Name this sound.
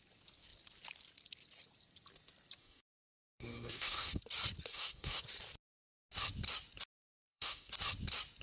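watermelon scooping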